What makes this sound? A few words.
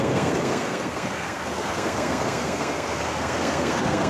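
sea waves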